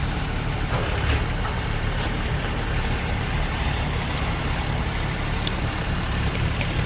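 A steady low drone, with a few faint light clicks from small carburetor parts being handled.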